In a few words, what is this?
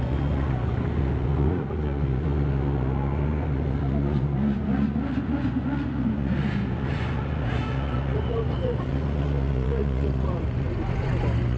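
car engine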